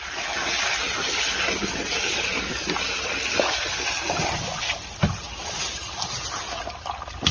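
Water running out of the open end of a perforated PVC French drain pipe and splashing onto gravel, a steady trickling splash with two short knocks near the end. The drain is carrying the water through to its outlet.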